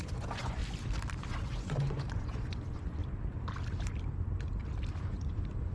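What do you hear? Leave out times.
Steady low rumble of wind on the microphone.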